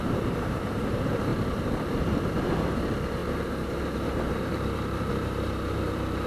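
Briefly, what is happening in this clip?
Motorcycle engine running as the bike rides along a street, heard from the rider's seat.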